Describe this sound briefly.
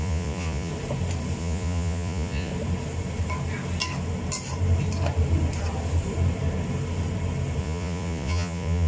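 Noodles and bean sprouts being stir-fried in a nonstick wok: a steady sizzle with irregular scrapes and taps of the utensil against the pan as the food is tossed.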